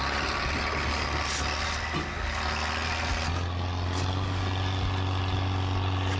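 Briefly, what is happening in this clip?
An engine running steadily, heard as a low hum.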